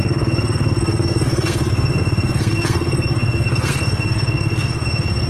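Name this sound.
engine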